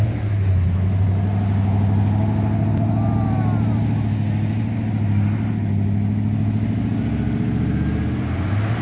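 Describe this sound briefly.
Jeep Cherokee XJ engine working hard under load as the truck crawls up a rock ledge, its revs shifting.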